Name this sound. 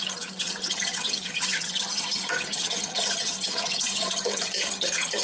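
pouring liquid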